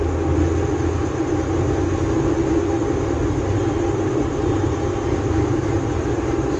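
Steady low background hum and rumble, unchanging throughout, with no distinct clicks or knocks.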